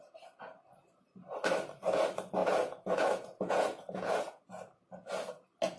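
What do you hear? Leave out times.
Kitchen knife chopping raw potato into small cubes on a chopping board.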